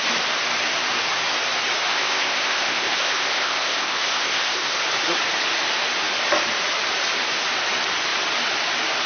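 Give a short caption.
Steady rushing of running water, as from seawater flowing through live-fish tanks.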